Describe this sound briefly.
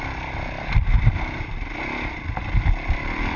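Yamaha WR450F's single-cylinder four-stroke engine running under changing throttle as the dirt bike is ridden, with frequent low thumps and occasional sharp knocks.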